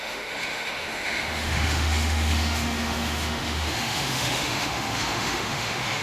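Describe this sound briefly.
Gusty wind and rain.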